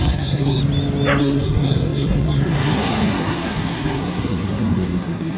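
Surf washing onto a sandy beach, coming in loudly about three seconds in, over a low steady hum like a distant motor.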